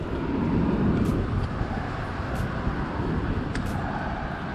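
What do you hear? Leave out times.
Wind buffeting the microphone, a steady rush with a low rumble.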